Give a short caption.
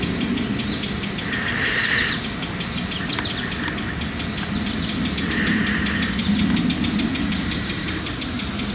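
Steady high-pitched insect chorus of crickets.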